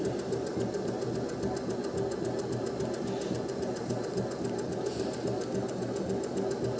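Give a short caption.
Modified Honda generator with a magnet rotor spinning on a test run, giving a steady mechanical whir and hum.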